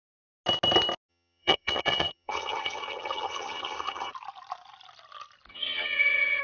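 Strawberries mashed with a metal muddler in a glass, then ice cubes clinking into the glass with a ringing note, followed by milk pouring steadily over the ice. Near the end a single cat meow, sliding slightly down in pitch, lasting about a second.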